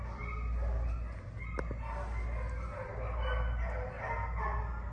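Several dogs barking and yipping, overlapping, over a steady low hum. There is one sharp click about two seconds in.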